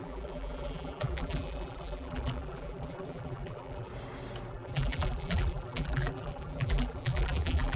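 Typing on a computer keyboard: a few light keystrokes at first, then a quicker run of keys in the second half.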